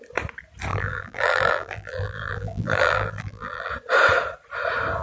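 A person breathing hard, quick audible breaths in and out about once a second, out of breath from climbing a steep hill.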